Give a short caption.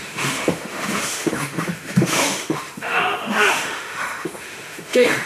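A dog vocalizing in short bursts while play-wrestling with a man, with scuffling on the carpet and the man's voice now and then.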